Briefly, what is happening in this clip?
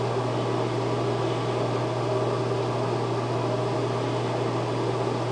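Steady low mechanical hum, with four light clicks.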